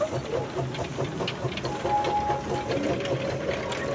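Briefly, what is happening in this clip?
Small narrow-gauge steam locomotive working past.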